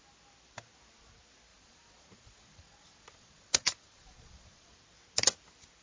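Sharp computer pointer-button clicks: a single click, then a quick double click near the middle, another quick double click about a second and a half later, and a last single click near the end, over a faint room hum.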